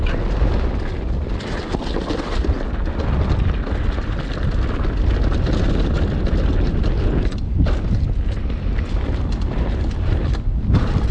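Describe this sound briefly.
Wind buffeting the microphone over the crunch and rattle of a downhill mountain bike rolling fast down a rough dirt trail, with a few brief dips.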